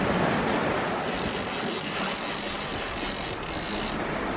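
Steady rush of wind and water past a catamaran under sail. A higher hiss joins in from about one to four seconds in.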